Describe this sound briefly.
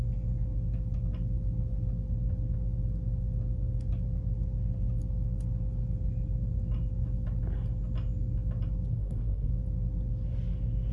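Steady low hum, with faint scattered ticks and rustles from fingers untwisting and straightening the thin twisted-pair wires of a network cable.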